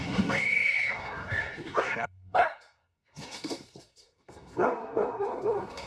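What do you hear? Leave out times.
Dogs barking in short separate bursts.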